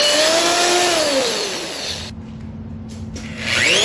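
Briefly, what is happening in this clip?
Magnetic drill press (mag drill) motor running as it drills a hole in a steel plate.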